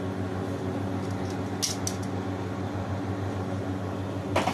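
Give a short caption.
A steady low mechanical hum with light, scattered clicks and taps.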